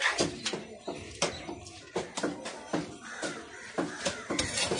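Irregular knocks and clatter, several a second, of heavy knives chopping fish on wooden tree-stump chopping blocks.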